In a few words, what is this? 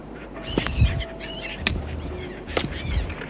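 knocks and birds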